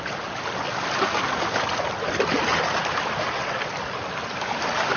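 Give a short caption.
Rushing water.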